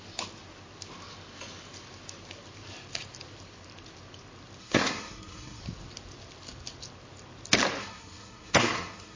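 A blade chopping down onto a cutting board while a chicken carcass is cut up: four sharp strikes in the second half, the last three about a second apart, with a few faint knife clicks before them.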